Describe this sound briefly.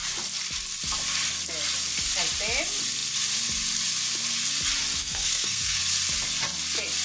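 Olive oil sizzling steadily in frying pans of clams and halved cherry tomatoes, while drained spaghetti is stirred and tossed in a pot with a utensil, with irregular scrapes and clicks against the pot.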